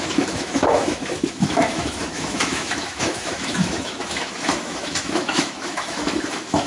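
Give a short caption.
Several fattening pigs grunting and snuffling as they feed, with scattered sharp knocks at irregular intervals.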